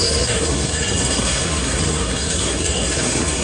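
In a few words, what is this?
freight train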